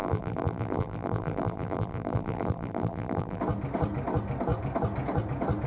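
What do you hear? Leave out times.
Lanz Bulldog tractor's single-cylinder two-stroke hot-bulb engine running with a rapid, even beat.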